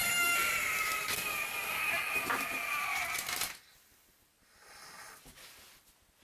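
A person's long, loud, high-pitched scream that slowly falls in pitch and cuts off suddenly about three and a half seconds in, followed by faint breathing.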